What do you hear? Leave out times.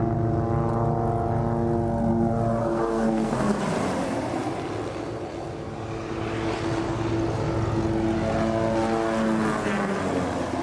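Light MD 500-type helicopters flying past low.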